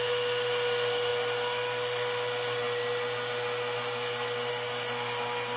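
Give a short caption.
Handheld router running at full speed with a steady high whine as its bit cuts a groove along a sheet of MDF, guided by an aluminium track rail.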